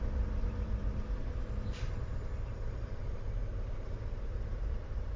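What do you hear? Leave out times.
Semi truck's diesel engine running with a steady low rumble as the tractor-trailer rolls slowly.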